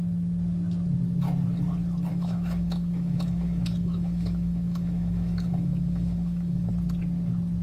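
Close-up chewing of a Kit Kat chocolate-covered wafer bar: irregular small crunches and clicks, thickest in the first half, over a steady low hum.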